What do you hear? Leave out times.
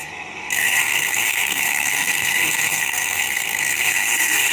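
Homemade mini angle grinder, a 775 DC motor spinning a small cutting disc, grinding through a thin iron rod with a steady high-pitched grinding whine. The sound breaks off abruptly and comes back several times.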